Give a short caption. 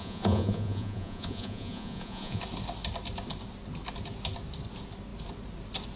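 Computer keyboard typing in short, scattered runs of keystrokes over a steady faint hum.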